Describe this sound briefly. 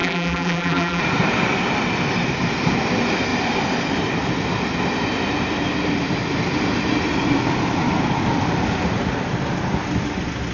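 The Cathedrals Express charter train passing over the level crossing.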